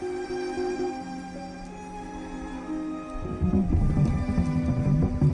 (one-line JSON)
{"title": "Camp Exodus - Balz is playing the tapes at the Camp Exodus", "date": "2009-08-02 17:24:00", "description": "camp exodus is a performative architecture, a temporary laboratory, an informative space station in the format of a garden plot.\norientated on the modular architectures and \"flying buildings\", the camp exodus compasses five stations in which information can be gathered, researched, reflected on and reproduced in an individual way. the camp archive thus serves as a source for utopian ideas, alternative living concepts, visions and dreams.\nBalz Isler (Tapemusician) was invited to experiment with Gordon Müllenbach (Writer).", "latitude": "52.51", "longitude": "13.40", "altitude": "44", "timezone": "Europe/Berlin"}